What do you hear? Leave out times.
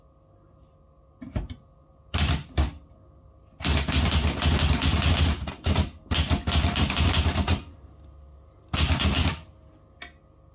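Olivetti Lettera 32 manual portable typewriter being typed on.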